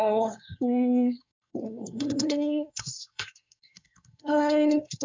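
Light keystroke clicks on a computer keyboard as words are typed, under a woman's voice slowly drawing out the syllables of "high-carbohydrate" as she types it.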